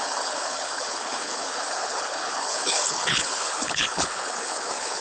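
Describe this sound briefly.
Steady rush of fast-flowing floodwater.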